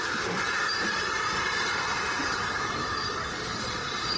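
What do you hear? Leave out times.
GWR Manor class 4-6-0 steam locomotive moving off, its steam and exhaust making a loud, steady rushing hiss.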